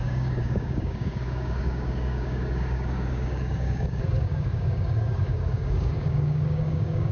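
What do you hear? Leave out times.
Vehicle engine running with road noise, heard from inside the cab while driving.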